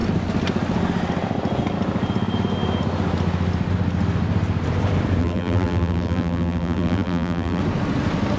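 Matatu minibus driving, heard from inside the cabin: a steady low engine rumble with road noise.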